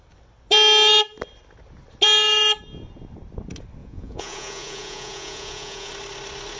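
Two short car-horn honks about a second and a half apart. About four seconds in, the Kia Sorento's 2.4 L four-cylinder engine is heard idling steadily.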